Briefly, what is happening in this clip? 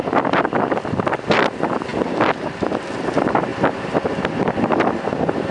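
Wind gusting hard over the microphone in a blizzard, over the steady running of heavy mining machinery: an electric rope shovel loading a BelAZ haul truck.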